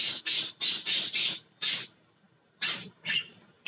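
A man's breathy, near-silent laughter: a quick run of short exhaled bursts, about three a second, then a couple of fainter ones.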